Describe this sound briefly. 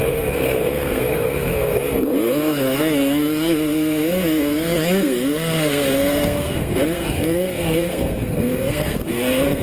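Motocross dirt bike engine heard from a helmet-mounted camera, its revs rising and falling over and over as the throttle is worked around the track.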